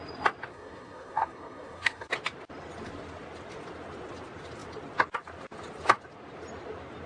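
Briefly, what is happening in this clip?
Steel spoon stirring a stiff wheat-flour and curd batter in a bowl, scraping, with a handful of sharp clinks as it knocks against the bowl's side.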